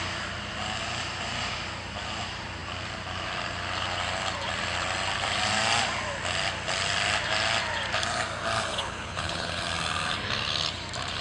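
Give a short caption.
A 4x4 vehicle driving, its engine and tyre and wind noise running steadily.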